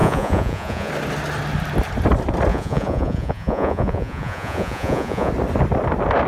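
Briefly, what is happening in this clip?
Heavy road traffic going by close at hand, trucks including a low-bed semi-trailer rig, a loud continuous rush of engines and tyres with wind on the microphone.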